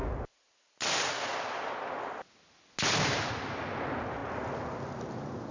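A two-pound binary exploding target detonating when hit by a rifle shot, heard in repeated edited takes: the rumble of one blast cuts off, then two more sudden loud blasts about two seconds apart. Each is followed by a long rumble that slowly fades.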